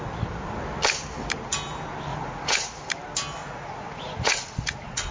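VFC Glock 45 gas blowback airsoft pistol, powered by green gas, firing four single shots about a second and a half apart. Each shot is a sharp pop followed by a couple of fainter clicks.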